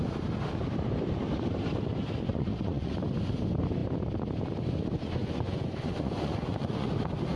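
Strong wind buffeting the microphone, over the steady rush of storm waves breaking on the beach.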